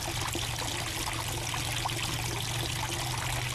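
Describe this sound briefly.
Small garden-pond waterfall trickling steadily as water spills from a stacked-rock spout into the pond.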